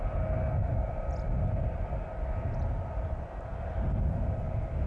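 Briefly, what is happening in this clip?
Steady machinery hum of a parked airliner and the ground equipment serving it on the apron: a low rumble that swells and eases, with a constant whine of a few steady tones over it.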